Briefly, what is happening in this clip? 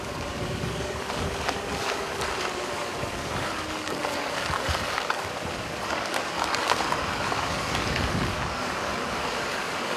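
A car rolling over a rough, broken gravel road: tyre crunch and rumble from the loose surface.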